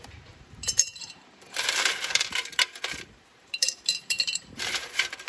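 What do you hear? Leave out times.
Dishes and kitchen utensils clinking and rattling in about five bursts of handling.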